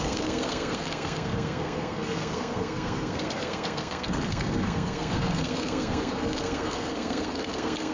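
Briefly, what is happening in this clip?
Two-roller snow trail groomer being towed by a fatbike over packed snow: a steady rolling and scraping noise of the rollers and tyres on snow, with a faint steady hum.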